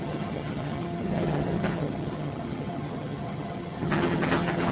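Freight train passing, its wagons rolling over the rails with a continuous rumble that swells about a second in and again near the end.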